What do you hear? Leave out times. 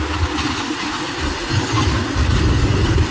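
Loaded open coal wagons of a freight train rolling past close by.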